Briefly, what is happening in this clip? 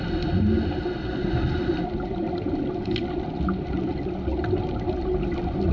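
Underwater scuba breathing.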